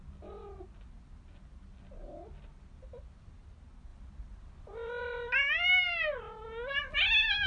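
Kitten meowing: a few faint short mews, then two loud, long drawn-out meows that rise and fall in pitch in the second half.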